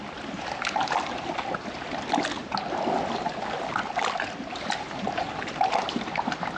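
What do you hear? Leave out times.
Seawater sloshing and lapping against rocks and wooden decking, with irregular sharp knocks and splashes.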